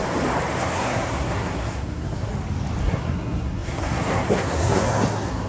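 Sea waves breaking and washing up the beach, surging twice about four seconds apart, with wind buffeting the microphone.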